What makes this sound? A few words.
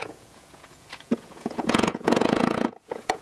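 metal parts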